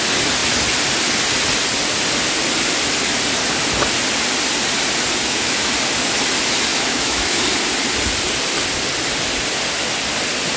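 Steady rushing of a waterfall, an even roar of falling water that holds at one level throughout.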